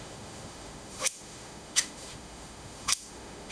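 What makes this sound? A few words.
scissors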